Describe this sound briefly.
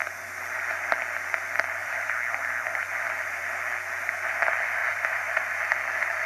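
Static from an ARC-5 command set receiver, heard through its loudspeaker: steady hiss sprinkled with crackles and clicks. The set is being tuned across the 160-metre band, where no station comes in.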